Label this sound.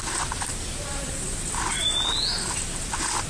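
bird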